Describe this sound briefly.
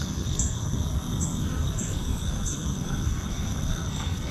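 Steady high-pitched chorus of crickets and other insects, over a low rumble.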